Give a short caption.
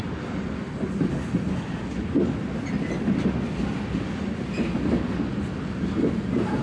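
Freight train's loaded container well cars rolling steadily past at close range: a continuous rumble of steel wheels on rail, clickety-clack over the rail joints, and a few brief high wheel squeals.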